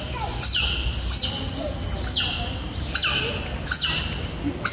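Smooth-coated otters chirping: a run of sharp, high-pitched calls, each dropping slightly in pitch, repeated about once every three-quarters of a second.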